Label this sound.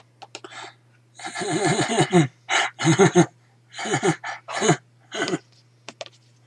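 voice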